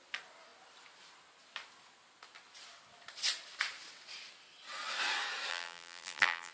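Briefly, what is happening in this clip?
A hand rubbing and sliding along the aluminium extrusion rails of a homemade CNC frame.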